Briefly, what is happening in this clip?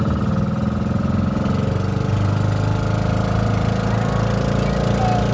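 Outrigger boat's engine running steadily under way.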